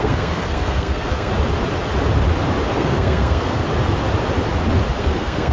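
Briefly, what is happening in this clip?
Glacier-fed Kennicott River running: a steady, even rush of water with a strong low rumble underneath.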